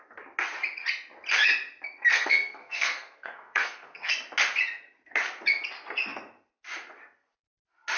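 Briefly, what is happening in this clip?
Two long sparring sticks clacking against each other as they strike and block.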